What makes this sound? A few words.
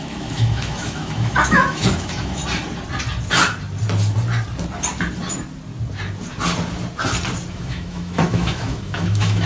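dog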